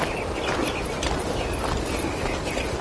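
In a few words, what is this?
footsteps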